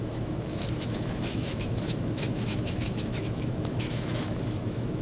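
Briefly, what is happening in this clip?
Disposable gloves rustling and crinkling as the hands squeeze crumbly cookie dough together and roll it into a ball.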